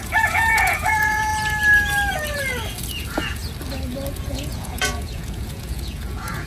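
A rooster crowing once, a call of about three seconds that holds its pitch, then falls away at the end. A short sharp knock follows about four and a half seconds in.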